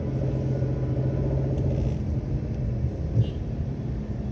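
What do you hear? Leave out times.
Slow city traffic heard from inside a car: a steady low engine and road rumble.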